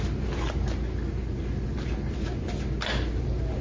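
A deck of tarot cards being shuffled by hand, passed from one hand to the other in a quiet run of soft card flicks, with one sharper snap of the cards about three seconds in.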